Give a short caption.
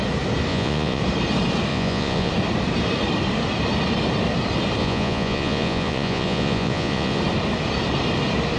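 Container freight train wagons rolling past close by: a steady, loud rumble of steel wheels on the rails with the clickety-clack of wheels over rail joints and a steady high-pitched whine above it.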